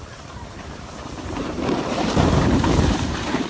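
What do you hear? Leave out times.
Wind rushing over a handheld action camera's microphone as a snowboarder rides down the slope, mixed with the hiss of the board sliding over snow.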